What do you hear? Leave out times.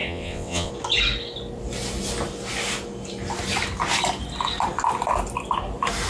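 Plastic ladle and canning funnel knocking against small glass canning jars while hot jelly is ladled in and poured.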